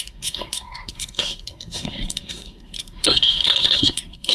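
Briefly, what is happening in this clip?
Soaked rice being mixed by hand in a steel bowl: grains rustling and squishing, with irregular clicks and clinks against the bowl.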